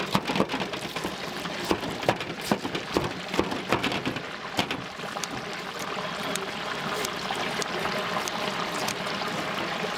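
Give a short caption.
Food deep-frying in a vat of hot oil, a steady sizzle with many sharp crackles and pops.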